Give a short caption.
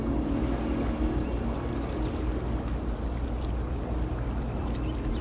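Sea water washing steadily against the shore or deck pilings, a soft even rush with a low rumble beneath.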